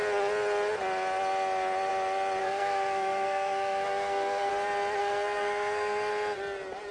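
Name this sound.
engine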